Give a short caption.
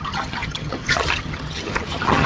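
Feet wading through shallow seawater over rocks.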